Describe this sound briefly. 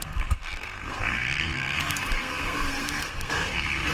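Yamaha YZ250 two-stroke motocross engine revving hard under race load, its pitch rising and falling repeatedly as the throttle opens and closes through the gears, heard from on the bike.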